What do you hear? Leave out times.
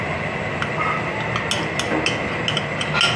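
Scattered light clinks and taps of a ceramic bowl and hands against a stainless steel mixing bowl as gram flour is tipped in and mixed by hand.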